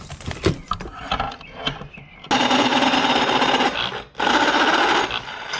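Corded drill with a hole saw cutting into the metal top of a fire extinguisher: two loud runs of about a second and a half each, with a brief stop between. Before the cutting there are a few knocks as the cylinder is handled.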